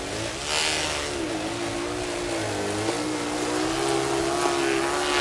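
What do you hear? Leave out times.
Remote-controlled single-stage snow blower prototype on a tracked R/C chassis running through fresh snow: its motors whine, rising and falling in pitch as the throttle changes, with repeated bursts of rushing noise.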